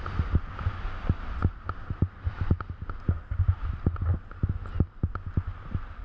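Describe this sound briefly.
Wind rumbling on an action camera's microphone as a skier descends through powder, with the skis hissing through the snow and frequent knocks and thumps from bumps in the terrain.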